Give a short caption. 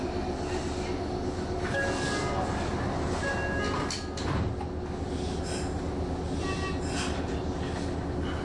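Meitetsu electric train heard from the driver's cab, its running gear and equipment giving a steady hum.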